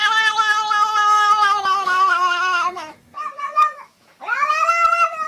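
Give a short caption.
Domestic cats giving weird, long, drawn-out meows close to a yowl, one after another.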